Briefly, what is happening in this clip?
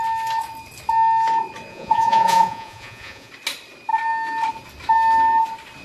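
A Siemens manual fire-alarm pull station is pulled with a sharp click, and the building's fire alarm sounds its evacuation tone.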